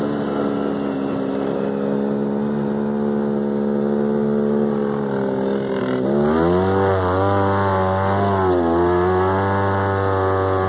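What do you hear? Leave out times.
Polaris RZR side-by-side's engine running under throttle on sand, revs rising and falling again and again.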